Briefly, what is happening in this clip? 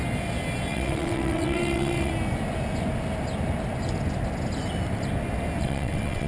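Distant whine of a small RC jet's A1510 2200kv brushless motor and cut-down 5-inch propeller, holding a steady pitch as the plane flies overhead, under a low rumble of wind on the microphone.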